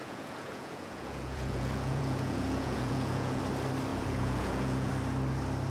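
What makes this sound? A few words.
sea waves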